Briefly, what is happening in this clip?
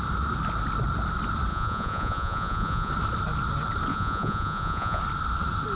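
Steady, unbroken drone of an insect chorus from the riverside woods, sitting in two high-pitched bands.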